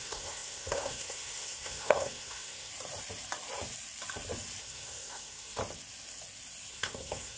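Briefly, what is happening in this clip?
Onions, carrots and sliced hot dogs sizzling as they sauté in a pot, with a spatula knocking and scraping against the pot as they are stirred.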